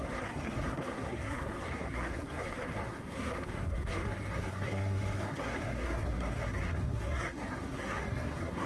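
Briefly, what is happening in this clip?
Riding noise of a bicycle on a paved road: steady wind rumble on the microphone and tyre noise.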